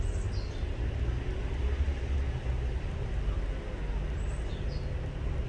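Steady low outdoor rumble with an even background hiss, and a couple of faint, short, high chirps near the start and again later.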